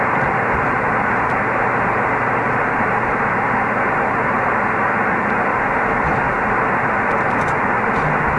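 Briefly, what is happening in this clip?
Steady hiss and static from a Yaesu HF transceiver's receiver on an empty frequency, limited to the narrow voice-width passband.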